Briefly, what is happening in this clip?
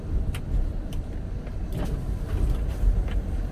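Steady low rumble of a car's engine and tyres while driving.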